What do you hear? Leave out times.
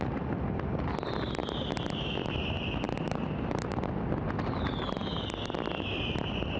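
Fireworks display: a dense, continuous barrage of shells bursting and crackling, with many sharp bangs.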